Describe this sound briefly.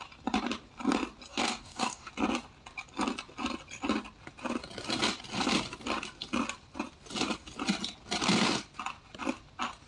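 Close-miked crunching and chewing of hard ice balls.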